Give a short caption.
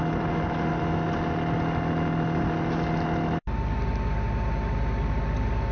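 Sailboat's inboard engine running steadily while motoring under way, a constant hum over the rush of wind and water.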